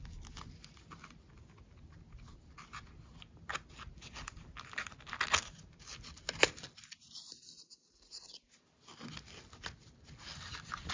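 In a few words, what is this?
cellophane wrapper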